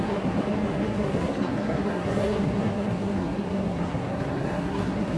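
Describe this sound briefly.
Scania R500 semi's V8 diesel engine running steadily under way with a full load, heard from inside the cab over road noise.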